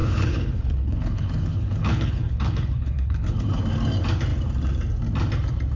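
A loud, deep rumbling drone from the sound-and-light show's soundtrack over loudspeakers, with four short rushing swells in the middle of it.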